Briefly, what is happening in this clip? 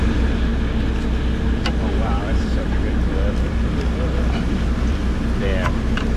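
Steady drone of a sport-fishing boat's engine under way, with indistinct chatter of people on deck.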